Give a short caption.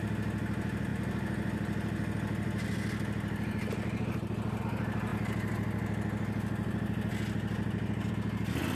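Zero-turn riding mower's engine running steadily under the rider, heard from the seat as the mower is driven.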